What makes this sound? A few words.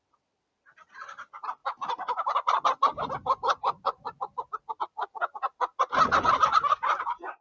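chicken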